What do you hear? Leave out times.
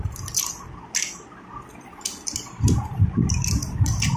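Long chalk sticks clicking and clinking against one another and the concrete floor as they are picked up and stacked by hand, mixed with dull low knocks and rubbing from the handling.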